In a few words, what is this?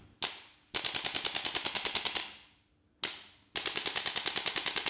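adjusting gun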